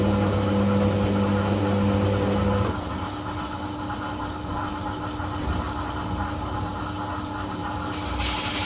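Candy CS1292D3 front-loading washing machine in a rinse: the drum motor hums steadily as the drum turns the wet laundry, then stops about two and a half seconds in, leaving a quieter background with a faint steady tone. A brief hiss comes near the end.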